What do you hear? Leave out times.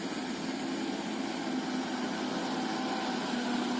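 Diesel engine of a Mitsubishi Fuso dump truck, laden with coal, running as the truck drives slowly past.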